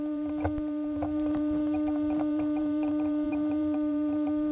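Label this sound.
electrical hum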